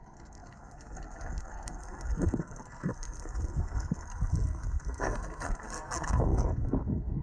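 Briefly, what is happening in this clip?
Muffled underwater rushing and bubbling picked up by a submerged action camera as a diver moves along a reef, with scattered clicks and knocks and a faint steady whine underneath.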